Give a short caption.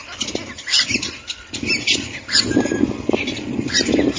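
Little black cormorant chicks squawking at the nest: many short, harsh, high calls come in quick, irregular runs, over a lower, rougher chatter.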